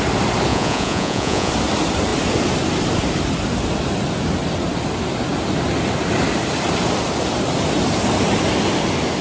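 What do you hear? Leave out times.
Surf breaking over rocks and washing up a sandy beach: a continuous rush that swells and eases with each wave. Wind buffets the microphone.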